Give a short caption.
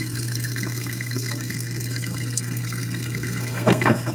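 Dishwasher drain pump humming steadily as the drained water runs out through the garbage disposal and trickles down the sink drain: the dishwasher is now draining fully.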